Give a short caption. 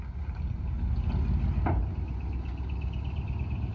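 Diesel engine of a decorated heavy truck pulling away and turning onto the road.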